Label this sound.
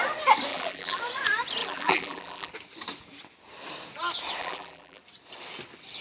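child voice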